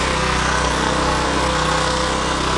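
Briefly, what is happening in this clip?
Portable gasoline generator engine running steadily under a 500-watt halogen light load.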